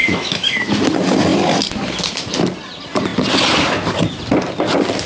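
Cardboard box being opened with a utility knife: the blade cuts through the packing tape, and the cardboard flaps rustle and scrape as they are pulled apart, with scattered sharp clicks and knocks.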